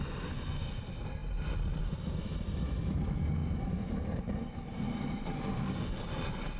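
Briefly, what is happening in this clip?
Fingers rubbing and scratching over the surface of a large glowing white sphere close to the microphone: a continuous rumbling, scratchy texture with a few brief dips.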